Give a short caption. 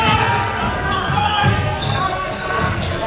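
Basketball being dribbled on a hardwood court during a game.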